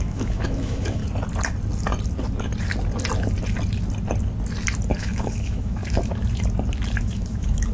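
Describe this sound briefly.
Eating sounds of a person chewing rice and chicken curry eaten by hand: many short, sharp crunches and wet mouth clicks.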